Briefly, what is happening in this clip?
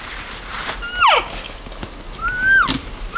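Elk cow mews.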